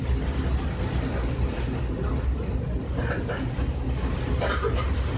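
Ferry engine running with a steady low drone.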